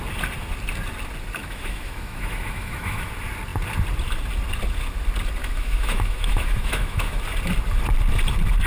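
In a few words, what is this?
wind and water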